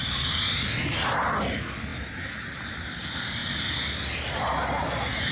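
Road traffic: cars pass one after another on a busy road, their noise swelling and fading about three times over a constant low rumble.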